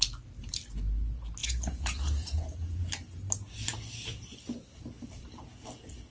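Close-miked chewing of a mouthful of meatloaf, with a sharp click at the very start from a metal fork hitting the metal plate, and a few smaller fork clicks scattered through.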